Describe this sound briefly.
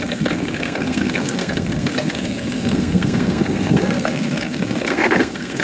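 Mountain bike descending a dirt singletrack at high speed: wind rushing over the camera microphone and knobby tyres rolling on dirt, with small rattles from the bike.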